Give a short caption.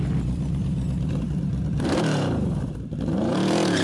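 Yamaha V-Max's V4 engine revved repeatedly from idle while the bike stands still.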